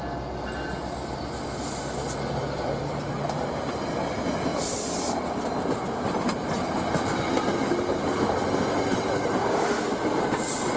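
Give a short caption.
Commuter passenger coaches rolling past at slow speed as the train pulls into a station, wheels rumbling on the rails with several brief high squeals and hisses.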